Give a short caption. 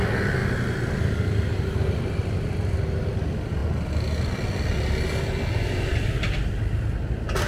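City road traffic heard from a moving vehicle: a steady low rumble of engines and tyres, with vehicles passing and changing pitch.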